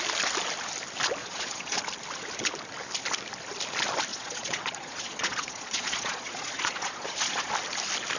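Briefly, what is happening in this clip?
Shallow floodwater rushing across a yard and driveway: a steady rushing hiss broken by many small splashes.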